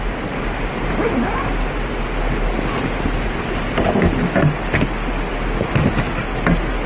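Steady rush of a river flowing past, with a few short clicks and knocks in the second half.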